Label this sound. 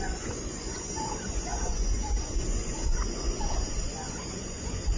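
turkey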